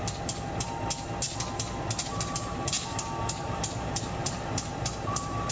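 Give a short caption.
Diesel locomotives running at a station, a steady low rumble with a fast, even pulsing throughout.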